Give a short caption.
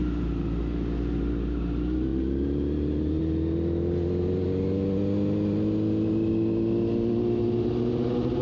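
Honda CBR1000RR's inline-four through an Arrow exhaust, accelerating hard through the gears. The engine note climbs steadily in pitch and drops sharply at three upshifts.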